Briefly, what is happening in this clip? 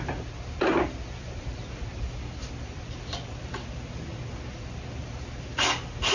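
Cordless drill driving a screw into a wooden board: a short blip.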